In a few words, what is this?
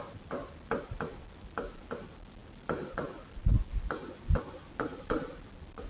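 stylus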